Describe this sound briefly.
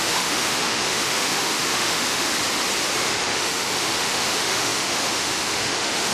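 Waterfall cascading over rocks.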